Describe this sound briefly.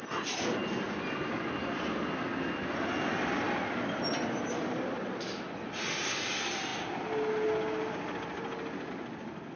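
Diesel side-loader garbage trucks driving past in turn, the engine and tyre noise falling away.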